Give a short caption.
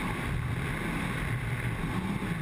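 Speedboat running at speed on open water: a steady engine drone mixed with rushing water from the hull and wake, and wind buffeting the microphone.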